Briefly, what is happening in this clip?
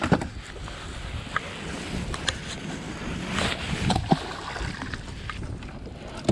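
Fishing gear being handled aboard a plastic kayak: scattered knocks, clicks and rustles against the hull and deck, over a low rumble of wind on the microphone.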